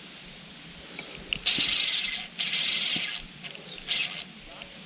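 Spinning fishing reel buzzing in three bursts, the first two nearly back to back and a shorter one near the end, as line is worked while a fish is on.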